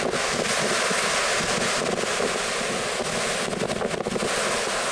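Storm-surge waves breaking over a sea wall and washing up a concrete slipway, a steady rushing surf, with wind buffeting the microphone and a few crackles about four seconds in.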